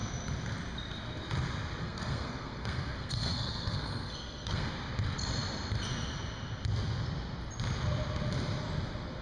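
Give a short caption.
Basketball bouncing on a hardwood gym floor during a game, with frequent thuds, many short high sneaker squeaks, and players' voices, all echoing in a large gym.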